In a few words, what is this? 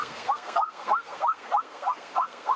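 animal call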